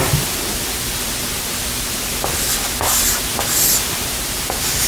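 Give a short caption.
Chalk on a chalkboard: a faint, uneven series of sharp taps and short scratching strokes as lines and an arrow are drawn.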